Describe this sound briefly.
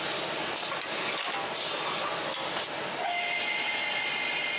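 An automatic CNC brake lining drilling machine running.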